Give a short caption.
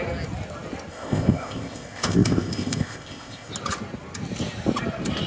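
Outdoor crowd bustle with indistinct background voices, and a few short sharp clicks.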